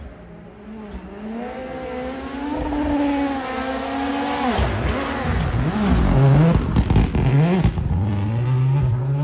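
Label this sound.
rally car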